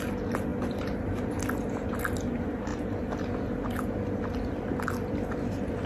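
A person chewing a mouthful of fish fillet burger with lips closed, close to the microphone, with faint scattered wet mouth clicks.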